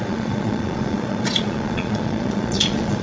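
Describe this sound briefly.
Clear plastic candy wrapper crinkling and tearing as a chili-coated lollipop is unwrapped.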